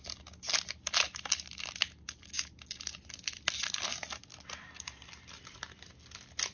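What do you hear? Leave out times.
Foil wrapper of a trading-card booster pack crinkling and tearing as it is opened, a dense, irregular run of crackles.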